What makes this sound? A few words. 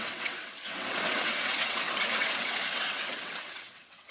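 charcoal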